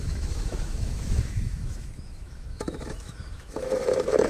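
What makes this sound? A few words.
shovel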